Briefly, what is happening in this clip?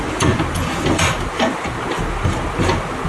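About eight sharp metal clicks and clinks at irregular intervals from the feed handles and hub of a restored 1937 Delta drill press being handled.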